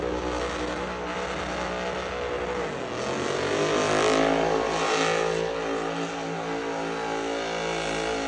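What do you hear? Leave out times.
Chevy pickup truck doing a burnout.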